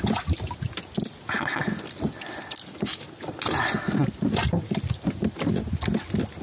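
A squid hooked on a rinta squid jig being hauled up by hand line and brought into a small boat: a run of irregular knocks, taps and splashes, the sharpest about three and a half seconds in.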